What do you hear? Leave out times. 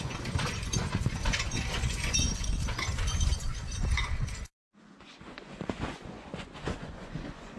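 A draft horse team pulling a wheeled steel forecart along a snowy trail.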